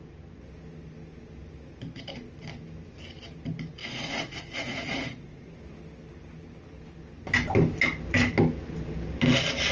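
Metal spoon scraping and tapping against a plastic jug and sieve while scooping liquid glaze: a scrape about three and a half seconds in, a run of sharp taps near eight seconds, and another scrape near the end.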